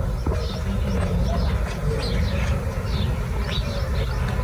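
Small birds chirping, with repeated short, falling chirps over a low steady rumble.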